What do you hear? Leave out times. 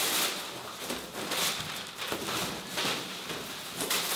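A large cardboard box being handled roughly: its flaps and sides scrape, rustle and bang, with repeated thumps.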